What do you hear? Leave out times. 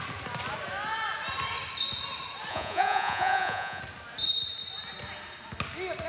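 Basketball game in a gym: a ball dribbling on the hardwood court amid shouting voices.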